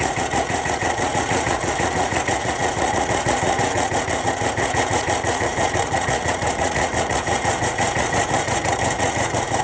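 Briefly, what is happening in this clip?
Old farm tractor's diesel engine running close to the microphone as it drives, with a fast, even beat.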